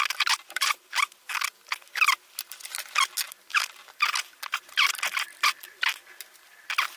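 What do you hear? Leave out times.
Small metal tin of enamel paint being handled.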